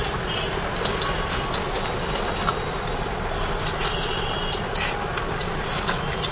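Close-miked chewing of pizza: a string of short, sharp mouth clicks and smacks at irregular intervals over a low steady hum.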